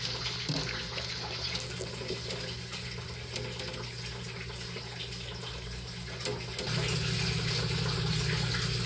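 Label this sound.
running water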